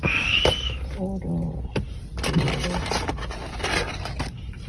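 Styrofoam clamshell takeout box being handled and opened, scraping and creaking, with one short squeak near the start, while a plastic bag rustles and fried chicken fingers are picked out of the box.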